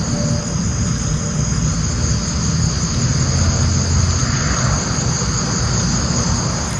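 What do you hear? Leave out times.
Insects trilling steadily in a high, even pitch, over a low rumble.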